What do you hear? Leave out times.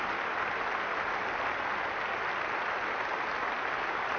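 Audience applause in a concert hall, breaking out straight after the orchestra's final chord and going on steadily as a dense, even clapping.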